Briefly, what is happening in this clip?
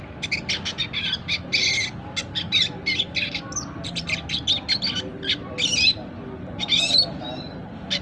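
Four-month-old red siskin singing: a few scattered sharp calls.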